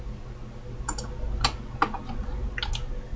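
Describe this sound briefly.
Computer mouse and keyboard clicks, scattered and irregular, over a steady low hum.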